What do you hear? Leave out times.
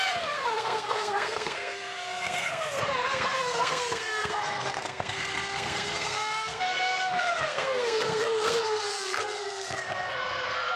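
A string of 2007 Formula One cars passing one after another, their high-revving 2.4-litre V8 engines loud.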